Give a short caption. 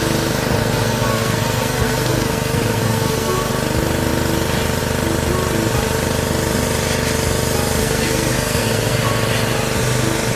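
Gas-engine Honda pressure washer running steadily, with the hiss of the water jet from the spray wand hitting chair fabric.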